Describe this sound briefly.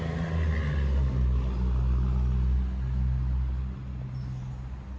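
A heavy vehicle's engine running close by.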